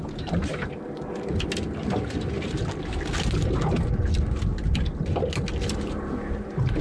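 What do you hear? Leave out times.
Knocking and clattering of a wire-mesh fish pot and its wooden frame being hauled up and handled against a wooden boat's side, over a low rumble of water.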